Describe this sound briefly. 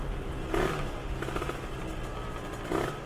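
Motorcycle engine running while riding, with road and wind noise.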